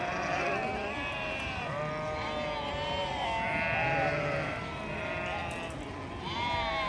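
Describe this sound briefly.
A flock of sheep bleating, with many calls overlapping one another and no pause between them.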